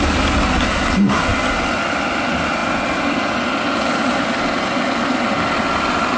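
Eufy Clean L50 robot vacuum running across a tile floor through spilled ground coffee: a steady suction-fan hum with a faint whine. A brief low thump about a second in.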